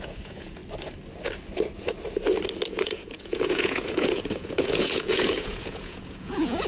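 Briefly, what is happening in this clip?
Plastic tackle box being handled and shut.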